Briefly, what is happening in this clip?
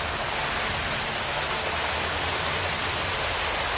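Water rushing down a small rocky waterfall cascade, a loud, steady hiss.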